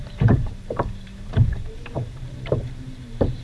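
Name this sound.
kayak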